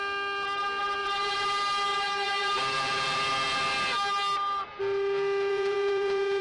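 Boat horns sounding long, steady, overlapping blasts at different pitches in salute of an arriving yacht. A second horn joins in the middle, there is a brief break about five seconds in, then one horn sounds alone, very loud, and cuts off suddenly.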